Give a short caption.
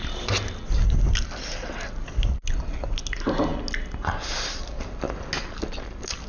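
Close-up eating sounds: people chewing and biting into masala Maggi noodles and fried gobi pakoda, with irregular crunches and sharp clicks of forks on steel plates.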